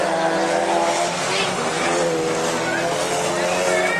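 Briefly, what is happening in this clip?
Several standard-class race cars running on a dirt track, their engines revving up and down in overlapping rising and falling notes.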